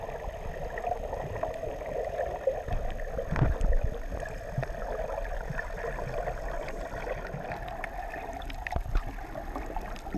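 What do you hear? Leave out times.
Underwater sound picked up by a camera held below the surface.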